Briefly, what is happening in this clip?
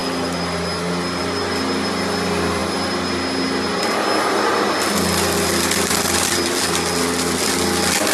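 Sanitaire upright vacuum cleaner running steadily on carpet, its motor hum carrying a constant high whine.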